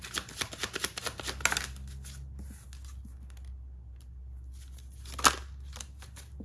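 Tarot deck being shuffled by hand: a dense run of card flicks for about two seconds, then scattered soft clicks and one sharp snap of cards a little past halfway.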